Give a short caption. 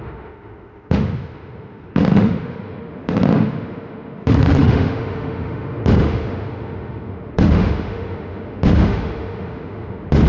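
Aerial firework shells bursting in the sky one after another.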